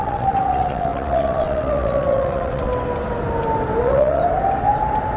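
A siren holding a long steady tone that slowly sinks in pitch, then swings back up to its first pitch about four seconds in. Short, high bird chirps sound faintly above it.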